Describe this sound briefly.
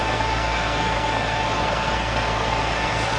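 Fire engine running steadily on scene, with a constant whine over the engine noise.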